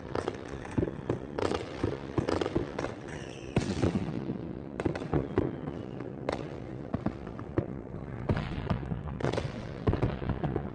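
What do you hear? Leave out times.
Consumer fireworks going off continuously: rapid crackling and repeated sharp bangs, with a few short whistles.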